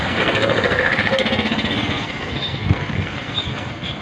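A small motorbike engine buzzing past close by, fading out about two and a half seconds in, over a steady rushing background noise.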